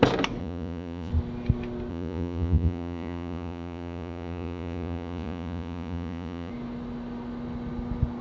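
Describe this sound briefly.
Fire truck's engine idling with a steady, even hum, broken by a few sharp clicks.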